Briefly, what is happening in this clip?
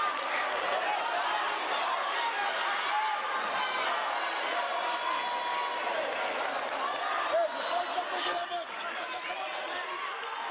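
A crowd of spectators shouting and cheering, many overlapping voices calling out at once with no pause.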